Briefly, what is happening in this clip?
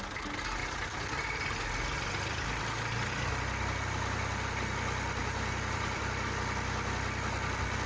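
Steady engine running sound, like a tractor engine at idle, as the mini tractor tows the truck.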